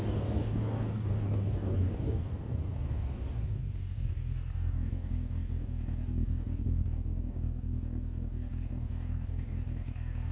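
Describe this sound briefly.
Motorcycle engine under way.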